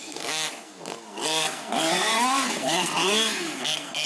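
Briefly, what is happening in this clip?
Traxxas Jato 3.3 radio-controlled truck's two-stroke nitro engine idling and revving over and over, its pitch swooping up and falling back as the truck accelerates and slows.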